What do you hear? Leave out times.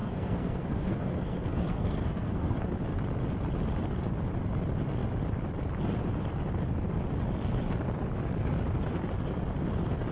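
Heavy wind rush on the microphone from riding at speed on a Honda ADV160 scooter, with the scooter's engine running steadily underneath.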